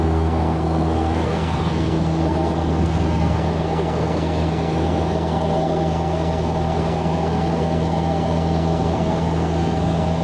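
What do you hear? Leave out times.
Single-engine Cessna light aircraft's piston engine and propeller droning steadily, heard inside the cabin.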